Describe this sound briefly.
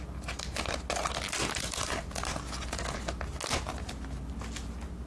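A Pokémon card booster pack wrapper crinkling in the hands and being torn open by hand, in repeated bursts of crinkle and rip with quieter handling between.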